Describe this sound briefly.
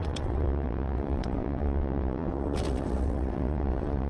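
Steady low rumble of road traffic, with a few sharp clicks from a baitcasting reel as it is cast and cranked in.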